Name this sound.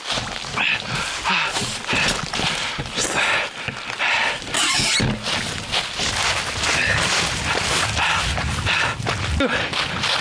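human breathing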